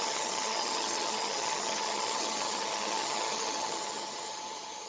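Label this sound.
spray booth fan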